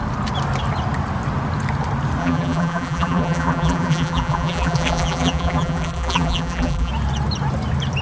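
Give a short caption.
Muscovy ducklings and chicks peeping, many short high cheeps scattered throughout, over a steady rush of water running from a hose into their puddle.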